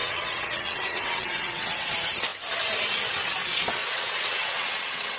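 Handheld electric circular saw cutting through wood, a loud steady noise with a brief dip about two and a half seconds in.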